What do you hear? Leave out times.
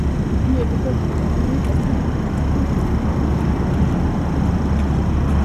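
Busy city-street ambience: a steady low rumble of road traffic on a busy avenue, with faint voices of passing pedestrians mixed in.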